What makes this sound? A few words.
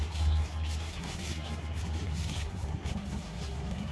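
wind noise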